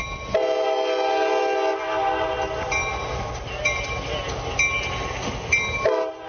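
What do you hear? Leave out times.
CSX diesel locomotive approaching and passing with its engine running.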